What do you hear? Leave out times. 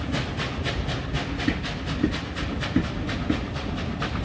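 USATC S160 2-8-0 steam locomotive pulling away with its train.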